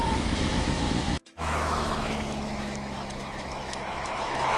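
Loud low riding noise, then after an abrupt cut about one and a half seconds in, a motorcycle engine idling steadily.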